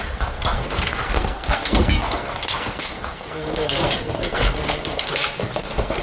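Irregular footsteps and scuffs of boots on rock and loose stone as people move along a mine passage, with a couple of light metallic clinks from climbing gear.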